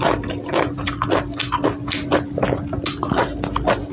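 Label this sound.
chewing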